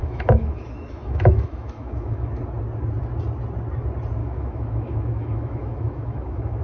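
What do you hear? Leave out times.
Steady low hum of a stationary E233-series electric train, heard from the driver's cab.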